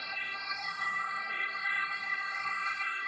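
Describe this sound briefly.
Ambulance siren sounding continuously as the ambulance drives in.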